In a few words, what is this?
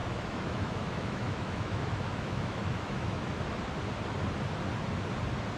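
river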